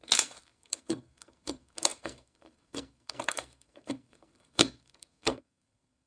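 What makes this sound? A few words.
slime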